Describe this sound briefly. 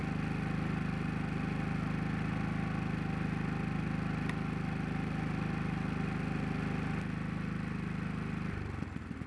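Generac iQ3500 inverter generator's single-cylinder engine running steadily while powering a blower fan.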